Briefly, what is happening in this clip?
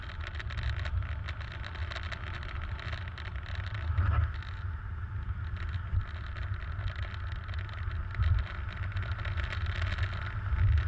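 Wind rushing over the microphone in paraglider flight: a steady low rumble that swells with gusts, with a few sharp buffets.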